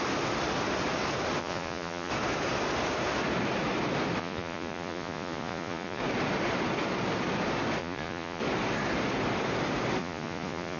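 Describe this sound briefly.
Heavy rain pouring down steadily: a dense, even hiss that does not let up.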